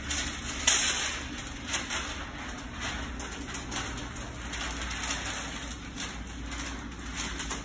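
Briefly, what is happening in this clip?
Masking paper and tape being handled on a panel: irregular crinkling and rustling.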